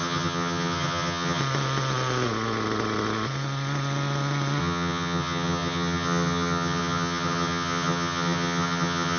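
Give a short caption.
Picco P3TT two-stroke nitro engine in an RC buggy idling steadily.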